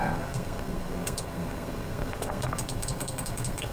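Computer mouse clicks and scroll-wheel ticks: a few single clicks, then a quick run of light clicks for about a second near the end, over a faint steady low hum.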